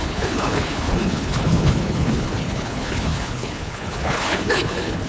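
Water rushing and churning over a deep, steady rumble, like a ship going down in the sea.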